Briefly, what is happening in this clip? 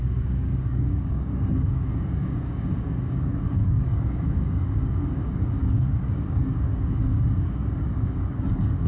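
A car's engine and tyres drone steadily from inside the cabin while it drives at road speed.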